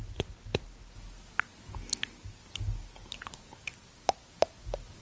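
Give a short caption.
Close-up handling noise on a microphone hugged against the chest: scattered small clicks and ticks with soft, low thumps now and then.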